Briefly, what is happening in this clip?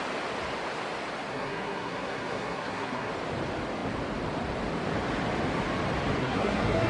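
Ocean surf: breaking waves make a continuous rushing wash, with wind on the microphone.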